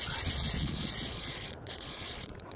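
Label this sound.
fishing reel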